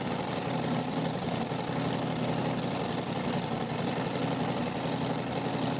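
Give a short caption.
Mercury Racing 525 hp V8 marine engine on a test stand being started.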